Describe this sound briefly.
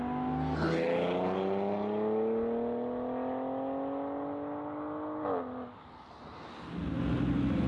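Mercedes-AMG GT R Pro's twin-turbo 4.0-litre V8 through an aftermarket Fi exhaust, accelerating hard. The revs climb, fall back at each gear change and climb again, with short sharp cracks now and then.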